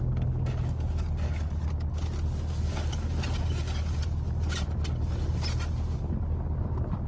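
Car engine idling, heard as a steady low hum inside the cabin, with scattered rustles and clicks from handling takeout food.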